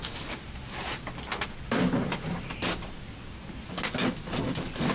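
Metal clunks and scrapes of a stovepipe section being worked onto the collar of a lightweight wood stove, a few separate knocks about two, three and four seconds in.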